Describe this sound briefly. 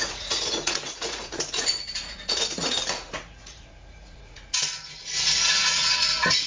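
Metal beer bottle caps dropped by the handful through the hole in the top of a glass-fronted wooden shadow box, clinking and rattling as they tumble onto the pile inside.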